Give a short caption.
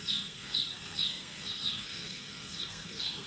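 A bird chirping faintly and repeatedly.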